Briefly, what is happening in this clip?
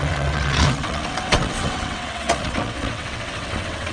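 Automated side-loader garbage truck running steadily while its hydraulic arm grabs and lifts a wheeled trash cart.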